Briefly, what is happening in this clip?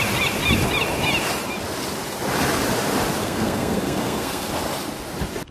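Sea waves washing and surging, an even rushing noise.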